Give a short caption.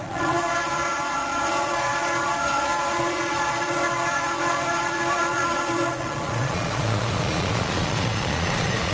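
Norfolk Southern SD60M locomotive's multi-note air horn sounding for the approach in two long blasts.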